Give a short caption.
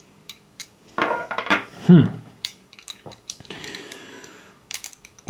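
Cast metal puzzle pieces of a Hanayama Cast Marble clicking and scraping against each other as they are turned and slid in the hands.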